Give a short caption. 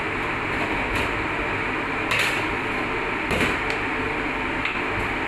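Steady machine noise, as of a fan or air conditioner, with several short knocks as bread dough is rolled out with a rolling pin on a stainless-steel table.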